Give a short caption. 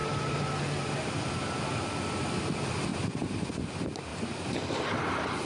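Steady background noise of an airliner cabin.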